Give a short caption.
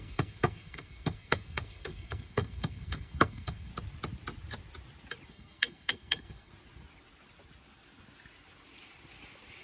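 Pestle pounding salt and chili in a small ceramic bowl.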